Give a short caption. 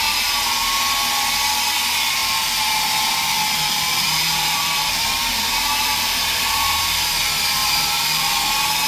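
Small electric RC helicopter in flight: a steady high whine from its motor and rotor over a hiss, the pitch wavering gently up and down as the throttle changes.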